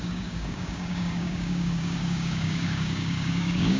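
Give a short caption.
Road vehicle's engine running, heard from inside the vehicle: a steady low hum that grows louder.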